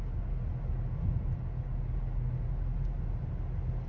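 Car on the move: a steady, loud, low road and engine rumble.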